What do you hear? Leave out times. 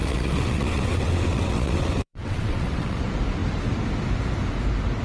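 A three-axle city bus's engine running with a low rumble as it pulls away from the stop.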